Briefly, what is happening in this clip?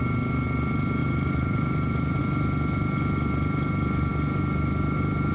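Helicopter in flight heard from inside the cabin: a steady, loud drone of rotor and engine with a constant high whine running over a low rumble.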